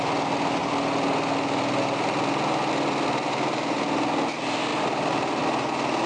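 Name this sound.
sewing machine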